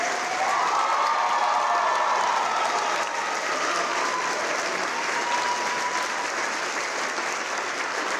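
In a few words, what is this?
applause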